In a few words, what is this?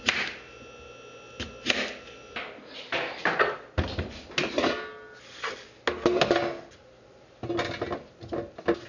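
knife chopping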